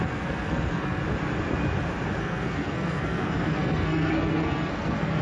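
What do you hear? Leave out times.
MTR M-Train electric multiple unit running in a tunnel, heard from inside the passenger car.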